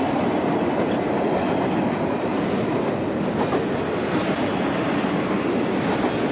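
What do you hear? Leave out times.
Freight train rolling past, a steady rumble and rattle of freight cars on the rails.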